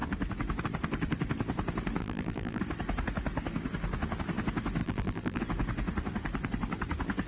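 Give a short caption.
Helicopter rotor chopping with a fast, steady beat, strongest in the low end.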